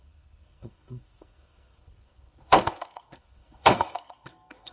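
Two pistol shots about a second apart in an indoor shooting range, each a sharp crack with a short echo. Light clicks and a faint ringing follow the second shot.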